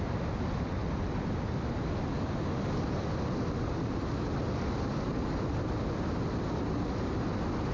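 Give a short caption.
Fountain 47 powerboat running at speed on its triple Mercury 1350 engines: a steady, even drone mixed with wind and water rushing past the hull.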